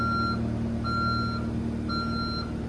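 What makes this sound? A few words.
skid steer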